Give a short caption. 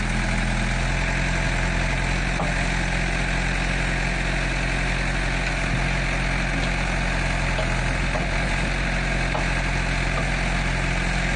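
JCB 3DX backhoe loader's diesel engine running steadily at an even pitch while the backhoe arm works, with a few short knocks.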